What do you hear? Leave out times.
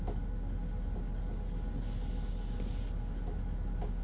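Inside a moving bus: a steady low rumble with a faint steady whine.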